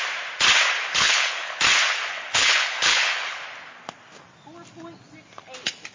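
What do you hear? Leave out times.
A shot timer's start beep.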